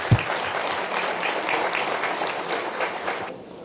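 Audience applauding, with a low thump just after the start; the clapping dies away about three and a half seconds in.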